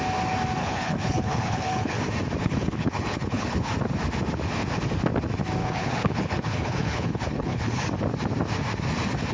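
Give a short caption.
Steady rumble and rattle of a moving train heard from on board, with scattered sharp clicks from the wheels and track.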